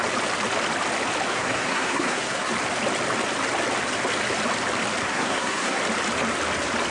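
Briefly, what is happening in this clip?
A stream flowing steadily: a constant, even rush of running water.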